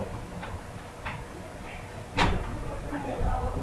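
A single sharp, loud bang about two and a half seconds in, preceded by a few faint clicks, over a low murmur of voices in the room.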